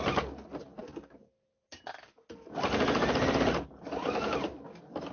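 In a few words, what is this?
sewing machine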